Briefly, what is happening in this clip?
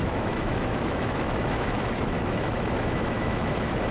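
Steady rushing road and wind noise from a vehicle moving along a paved road.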